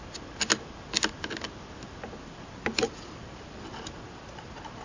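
A small screwdriver snugging a set screw on a Singer 403A sewing machine's bobbin-case positioning bracket, with a feeler gauge held in the gap: a handful of light metallic clicks and ticks from tool against metal, with quiet between.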